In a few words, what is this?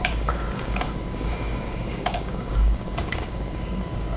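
computer keyboard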